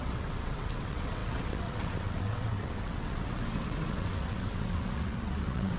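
Street traffic in the rain: a nearby vehicle engine running with a steady low drone, over a constant hiss of rain and wet road noise.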